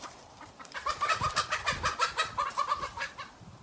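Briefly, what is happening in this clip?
A hen squawking loudly in alarm while being chased and grabbed at.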